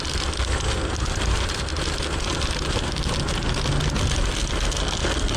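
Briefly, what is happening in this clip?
Riding noise of a Segway Ninebot ES4 electric scooter on a city street: a steady rumble of its wheels on the road surface under a hiss of moving air and traffic.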